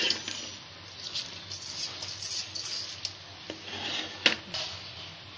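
Chopped raw mango pieces tipped from a colander into a metal pot and pushed in by hand. A loud clatter at the start, then soft rubbing and scraping of fruit against metal, with a few light knocks, one sharper about three-quarters through.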